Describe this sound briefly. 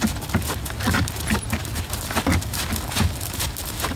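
A horse trotting on gravel arena footing, its hoofbeats coming as a steady run of short strikes.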